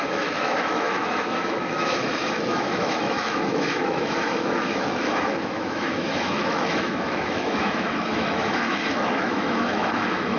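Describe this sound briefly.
F-35B Lightning II hovering in short-take-off-and-vertical-landing mode, its F135 engine and lift fan running with a steady loud roar and a faint whine.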